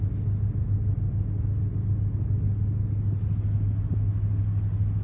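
Container ship's engine running underway, a steady low drone with a deep hum that does not change.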